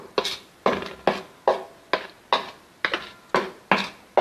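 A spoon stirring dry flour in a stainless steel plate, knocking and scraping against the metal in a steady rhythm of about two or three strokes a second.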